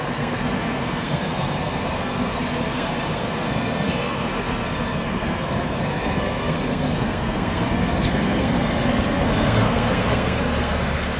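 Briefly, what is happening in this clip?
Rake of passenger coaches rolling past on the track behind Class 55 Deltic D9000 'Royal Scots Grey', a steady rumble of wheels on rail.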